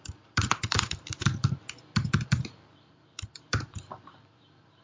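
Typing on a computer keyboard: a quick run of key clicks over the first couple of seconds, a few more keystrokes a little later, then it stops.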